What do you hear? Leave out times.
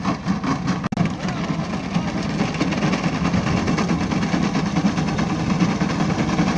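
Massey Ferguson 260 tractor's three-cylinder diesel engine running steadily under load while driving a front-mounted wheat reaper, growing louder as it approaches.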